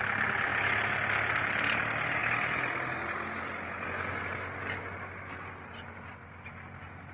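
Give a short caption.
Kubota MU4501 tractor's four-cylinder diesel engine running steadily under load as it pulls a fully loaded trolley of paddy.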